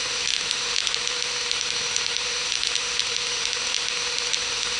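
Steady hiss of a cockpit intercom or radio audio feed, with a faint steady tone and irregular crackling clicks of static several times a second.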